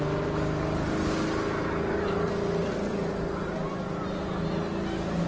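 Motorboat engine running with a steady low drone that shifts slightly in pitch now and then, over small waves washing on a pebble shore.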